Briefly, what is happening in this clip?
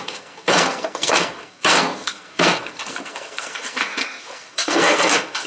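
Hands being wiped clean of grease and things being moved about on a workbench: a string of short, irregular rubs and knocks.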